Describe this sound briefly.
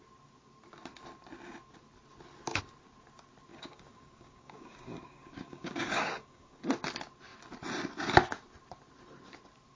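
A folding knife cutting open a cardboard shipping box, with scrapes, tearing and rustling as the flaps are pulled open.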